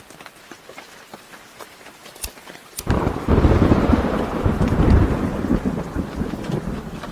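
Rain falling with scattered drops ticking, then about three seconds in a loud rumble of thunder that slowly dies away.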